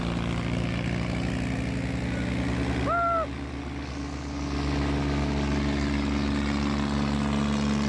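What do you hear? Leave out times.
Mahindra 265 DI tractor diesel engines running hard under load as two tractors pull against each other on a chain.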